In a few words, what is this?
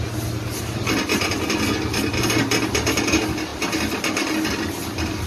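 machine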